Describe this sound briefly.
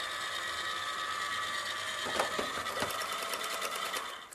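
Liectroux B6009 robot vacuum cleaner running with a steady motor whine as it drives itself back to its charging dock.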